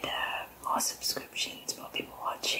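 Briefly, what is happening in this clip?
A woman whispering close to a microphone, in short phrases with pauses and a few small clicks in between.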